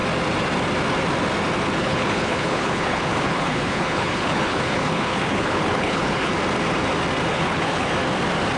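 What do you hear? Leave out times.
Steady loud drone of a helicopter's engine and rotors heard from inside the cabin, unbroken throughout, with a faint steady high tone above it.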